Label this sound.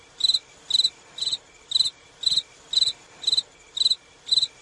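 horse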